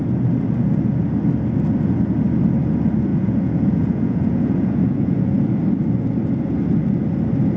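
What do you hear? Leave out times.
Steady cabin noise of a Boeing 737-800 in the climb after takeoff, heard from a window seat behind the wing. The CFM56-7B engines and the rushing air make an even low rumble with a faint steady hum over it.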